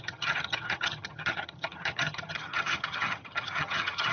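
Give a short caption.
Fast plastic clicking and clatter of a hand-cranked LEGO sewing machine model's Technic gears and linkages driving the needle up and down, broken by a few short pauses.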